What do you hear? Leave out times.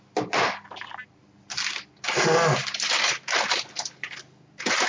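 Handling noises of a hand working among small 3D-printer kit parts and plastic bags.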